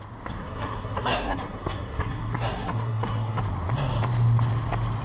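A runner's footsteps on asphalt: a run of quick light impacts, over a low steady hum that rises briefly about three and a half seconds in.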